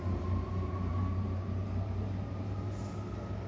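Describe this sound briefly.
Interior running noise of an MTR M-Train metro car under way, heard inside the passenger cabin.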